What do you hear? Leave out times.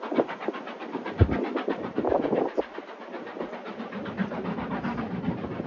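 Steam train passing.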